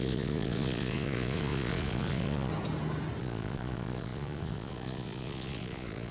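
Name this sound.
vehicle engine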